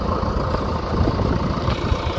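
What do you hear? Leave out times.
Diesel engine of a JCB 3DX backhoe loader running steadily as its front loader arm lifts a heavy concrete culvert pipe, a low rumble that swells slightly a couple of times.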